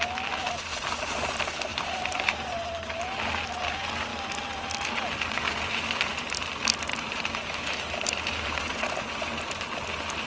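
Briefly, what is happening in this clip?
Wind rushing over the microphone of a handlebar-mounted camera and knobbly mountain bike tyres rolling fast over a frosty gravel trail.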